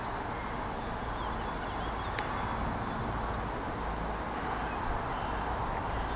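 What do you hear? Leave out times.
Outdoor ambience: small birds chirping here and there over a steady background hiss and low rumble.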